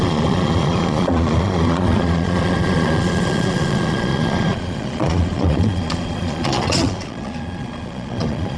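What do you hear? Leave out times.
2017 P410 Olympus twin-pack rear-loader refuse truck running steadily while its hydraulic bin lift raises and tips wheelie bins, with several sharp knocks and clatters as the bins bang against the lifter.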